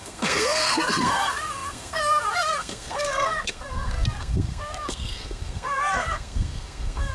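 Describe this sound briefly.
A flock of gulls calling, many short arched cries overlapping one after another as the birds circle and squabble over food.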